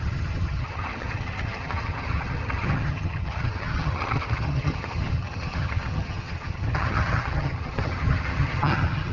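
Wind buffeting the microphone of a camera on a moving mountain bike, over the rolling noise of tyres on a dirt trail, with a sharp rattle near the end.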